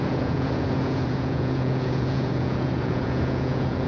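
Steady low drone of a tug's diesel engine moving a large tank barge through the canal, over a constant rush of water along the hull and wind on the microphone.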